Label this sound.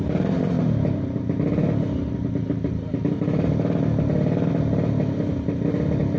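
motorcycle engine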